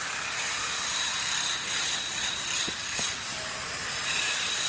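Steady rumbling background noise with a faint high whine over it, and two faint clicks about three seconds in.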